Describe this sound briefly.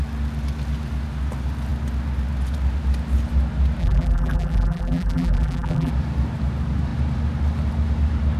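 Strong wind buffeting the microphone in a gusty low rumble, with a steady low hum underneath.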